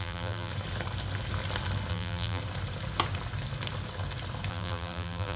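Flour-dough rolls deep-frying in hot oil in a metal kadhai: a steady sizzle with scattered small crackles and one sharper pop about three seconds in.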